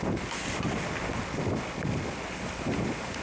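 Wind buffeting a camcorder microphone in irregular low gusts, with two sharp clicks close together near the end.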